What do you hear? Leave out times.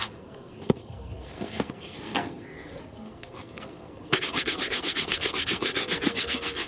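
Stiff bristle shoe brush worked rapidly back and forth over a brown leather shoe, brushing in the polish.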